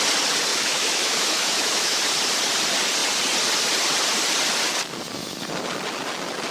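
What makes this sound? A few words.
marble cutter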